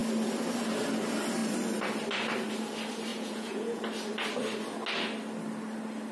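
Chalk writing on a blackboard: short scratchy strokes and taps of the chalk, the sharpest about two and four and a half seconds in, over a steady low hum.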